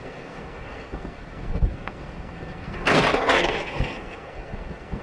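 Hurricane-force wind buffeting the car and microphone with a low rumble, a heavy thump a little under two seconds in, then a loud crash about three seconds in, lasting about a second, as wind-blown debris comes down onto the road.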